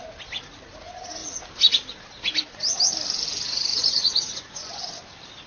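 Small birds chirping in sharp high notes, with a dense run of twittering from about two and a half seconds in, while a dove coos low in the background about four times.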